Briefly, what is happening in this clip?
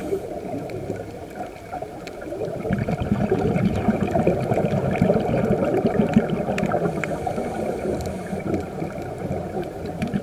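Muffled underwater sound heard through a camera's waterproof housing: a dense, low crackle and swish of moving water that slowly swells and fades.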